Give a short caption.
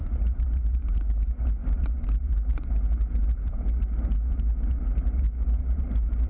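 Steady, loud low rumble of wind buffeting and gravel-tyre vibration picked up by a camera mounted on a moving bicycle, with faint scattered crunching ticks from the gravel.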